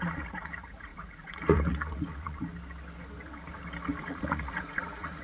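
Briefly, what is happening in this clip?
Underwater sound of river water rushing past a canoe.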